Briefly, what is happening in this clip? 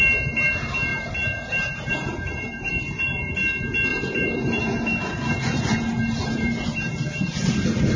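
Railroad grade crossing signal bell ringing in rapid, even strikes over the low rumble of coal hopper cars rolling past on the rails.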